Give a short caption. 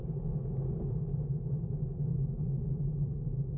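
Steady rumble of wind and road noise on a camera mounted on a road bicycle riding at over 20 mph on asphalt.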